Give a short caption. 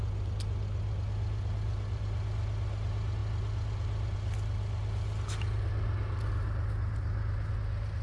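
Oliver 1850 tractor engine idling steadily, with a few light clicks over it.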